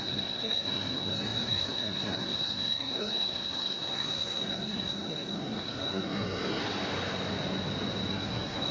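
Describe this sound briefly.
Class 150 Sprinter diesel multiple unit pulling out of the station, its diesel engines running as it rolls past and draws away, with a steady high-pitched whine over it.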